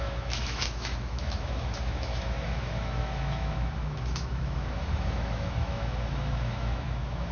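A few short clicks and clinks from adjustable dumbbells being picked up, bunched together about half a second in, then one more about four seconds in, over a steady low rumble.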